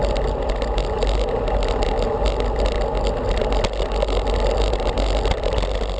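Wind buffeting and road rumble picked up by a handlebar-mounted camera on a moving bicycle: a steady heavy rumble with frequent small knocks and rattles from the road surface. It cuts off suddenly at the very end.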